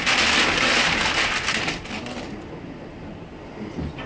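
A thin sheet of paper rustling and crinkling as it is handled and smoothed flat over a T-shirt on a heat-press platen. It goes quiet after about two and a half seconds.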